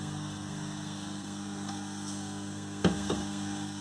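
Steady low mains hum from a powered-on audio amplifier and its speakers, idling with no signal. A sharp click sounds about three seconds in, with a smaller one just after.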